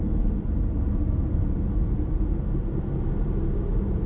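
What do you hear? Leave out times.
Car idling at a standstill.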